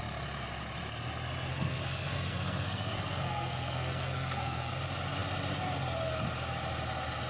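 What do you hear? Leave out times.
John Deere diesel tractor engine working at full load, hauling a heavily loaded sugarcane trolley through soft field soil, the load heavy enough to lift the tractor's front wheels.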